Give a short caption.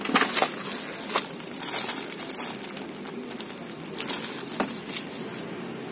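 Hands unpacking a cardboard box: cardboard scraping and paper and plastic packaging rustling and crinkling.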